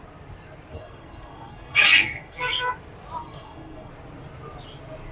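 Caged birds calling: a small bird gives five quick, high chirps, then two louder short squawks come about one and a half seconds in and a second later.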